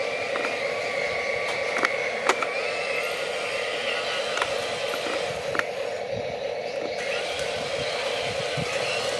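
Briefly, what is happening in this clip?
Small electric motors and gears of radio-controlled toy construction machines, a dump truck and a tracked excavator, whining steadily, with sharp clicks scattered through.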